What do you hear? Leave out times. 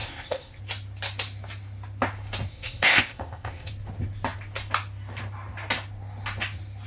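Irregular knocks, scuffs and rustles of a Boxer and a Staffordshire bull terrier tugging a rope toy in a plastic dog bed.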